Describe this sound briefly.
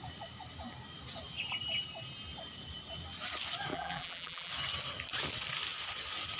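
Chicken clucking in a quick run of short calls in the quieter middle.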